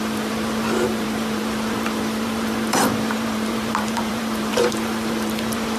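Spoon stirring thick cream sauce in a skillet, faint, with one sharp clink of the spoon against the pan about halfway through and a lighter tick a second later, over a steady low hum.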